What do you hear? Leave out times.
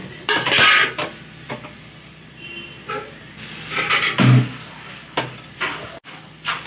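A spatula scrapes and taps on a flat tawa while an onion paratha fries on it, over a faint steady sizzle.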